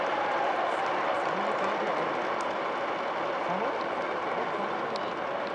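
Steady crowd noise from a baseball stadium's stands, an even wash of applause and murmur.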